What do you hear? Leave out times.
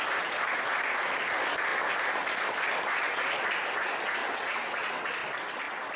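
Audience applauding.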